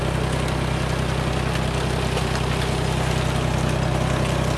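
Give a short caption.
Engine running steadily with a low, even drone as an old-time corn binder cuts and ties corn into bundles.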